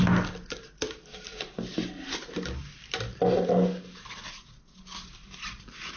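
Clear plastic packaging tube handled: its lid knocking and the plastic scraping in a few sharp clatters, the loudest just after the start and another cluster about three and a half seconds in. A rolled paper instruction leaflet rustles as it is slid out and unrolled near the end.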